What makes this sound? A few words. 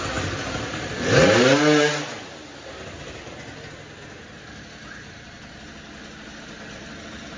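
scooter engine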